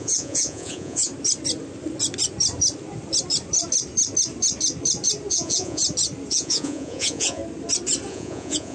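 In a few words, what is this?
myna chick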